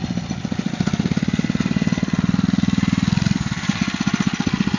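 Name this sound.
mini bike engine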